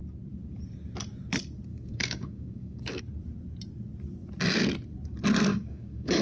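Die-cast toy trucks handled on a tabletop: a few sharp clicks in the first three seconds, then from about the middle short scraping rustles, roughly one a second, as a hand slides and moves them along the surface.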